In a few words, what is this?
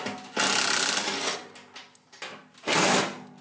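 cordless drill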